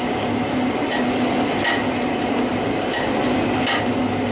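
Metal lathe running steadily with a loud, even hum while turning a bar with a coarse cut thread, and sharp clicks at uneven gaps of one to two seconds.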